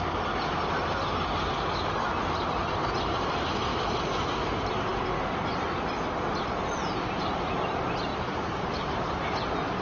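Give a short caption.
Freight train of covered hopper cars rolling past, a steady, continuous rumble of steel wheels on the rails.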